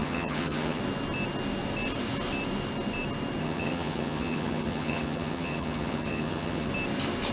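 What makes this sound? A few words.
ECG monitor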